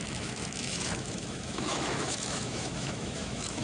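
Brief rustles of the paper chicken box as the food is handled and a biscuit is picked out, three or so short bursts, the strongest about halfway through. Under them runs a steady low background hum.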